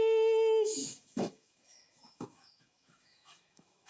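A dog gives one long whining cry lasting about a second, rising at the start and then holding a steady pitch. It is followed by a few faint sharp taps.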